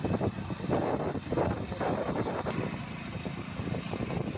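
Hero motorcycle's engine running as it rides along a street.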